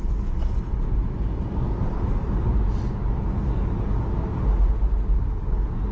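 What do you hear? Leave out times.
Boeing 737 MAX 8 taxiing, heard from inside the cabin: its CFM LEAP-1B engines at idle give a steady low rumble with a faint steady whine over it.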